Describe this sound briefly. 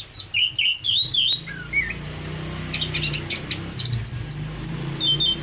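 Chestnut-capped thrush (anis kembang) singing a fast, unbroken run of varied high chirps, whistles and short trills.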